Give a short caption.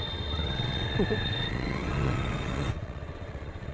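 Bajaj Pulsar motorcycle's single-cylinder four-stroke engine running under way, with wind noise.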